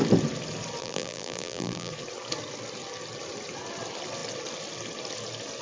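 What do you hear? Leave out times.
Dil kaleji masala sizzling faintly and steadily in an earthenware pot, fried down until the oil has separated.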